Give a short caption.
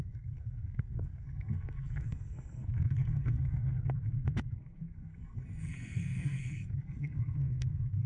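Scuba diving underwater, heard through a camera housing: a low, muffled rumble of water and bubbles.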